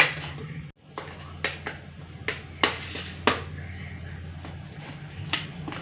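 A knife cutting through a macaroni omelette and clinking against a plate, about seven sharp clinks at uneven intervals over a steady low hum.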